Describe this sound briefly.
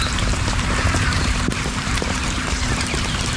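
Steady hiss of falling rain with a flock of waterbirds calling faintly in the distance, and a few sharp drips landing close by.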